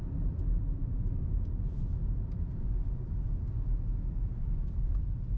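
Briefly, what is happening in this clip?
Car driving along a road, heard from inside the cabin: a steady low rumble of tyres and engine, with a few faint ticks.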